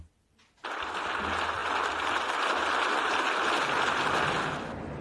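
Large crowd applauding: the clapping starts suddenly about a second in after a brief silence, holds steady, and eases a little near the end.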